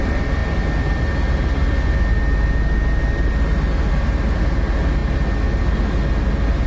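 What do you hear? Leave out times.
Helicopter cabin noise: the engine and rotor give a loud, steady drone with a thin, constant high whine above it.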